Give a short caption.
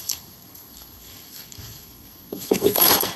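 Metal parts of a motorcycle engine's centrifugal oil filter clinking and knocking as they are handled and set down on a workbench.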